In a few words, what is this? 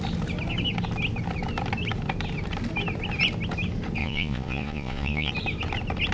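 chick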